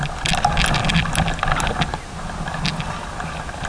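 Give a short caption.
Mountain bike rolling over a rough, rutted dirt singletrack: steady rattle and tyre noise.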